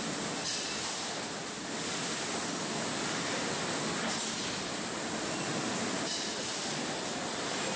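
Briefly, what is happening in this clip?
Automatic water bottling line running: conveyors and the rotary filling-capping machine make a steady, dense machine hiss.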